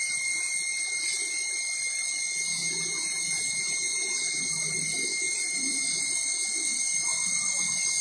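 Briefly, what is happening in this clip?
Steady background hiss with a constant high-pitched whine, level throughout, and only faint low sounds beneath it.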